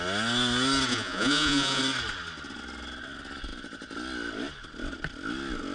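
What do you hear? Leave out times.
250 cc two-stroke enduro motorcycle engine revving up and down over and over, its pitch climbing and dropping with the throttle as the bike is ridden.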